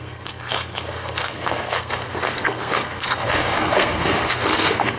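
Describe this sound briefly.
A person biting and chewing crunchy raw vegetables close to the microphone, in irregular crunches.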